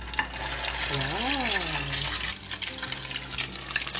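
Spoonfuls of sardine torta mixture frying in hot oil in a nonstick pan, the oil sizzling and crackling steadily.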